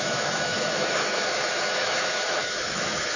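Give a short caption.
Conair InfinitiPRO DigitalAIRE hair dryer with its nozzle attachment, running steadily: a continuous rush of air with a faint high whine. Its sound shifts a little as it is moved around the hair.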